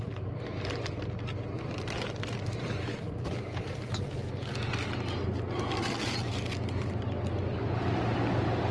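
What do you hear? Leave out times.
Plastic bags and wrappers crinkling and crackling as dumpster trash is rummaged through with gloved hands and a grabber tool, a constant stream of small clicks and rustles. A steady low hum runs underneath.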